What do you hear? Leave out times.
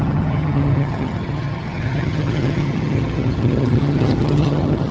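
Roadside traffic.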